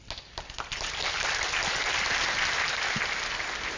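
Audience applauding: a few scattered claps at first, building about a second in into steady, fairly faint applause.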